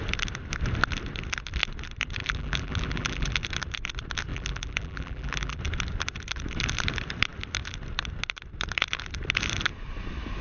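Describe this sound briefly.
Strong, gusty wind buffeting the microphone near a large tornado, with crackling.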